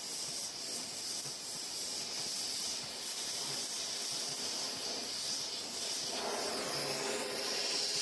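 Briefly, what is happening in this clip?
Gas torch flame hissing steadily as it heats a seized, broken bolt in a cast-iron engine block.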